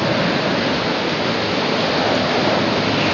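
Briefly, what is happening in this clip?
Hurricane eyewall wind and driving rain: a loud, steady rush of noise with no letup.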